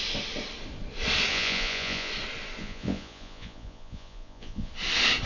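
A person breathing heavily in long, hissing breaths: two in a row, a pause of about two seconds, then a louder one near the end.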